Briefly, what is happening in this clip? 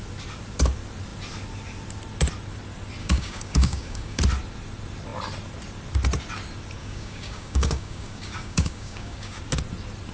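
Typing on a computer keyboard: irregular keystroke clicks, some in quick runs and others after short gaps.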